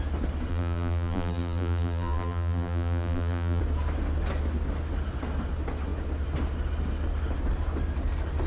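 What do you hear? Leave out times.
Passenger train rolling along behind Southern 2-8-2 steam locomotive 4501, heard from an open vestibule between cars: a steady rumble of wheels on the rails over a strong low rumble, with a few scattered sharp clicks.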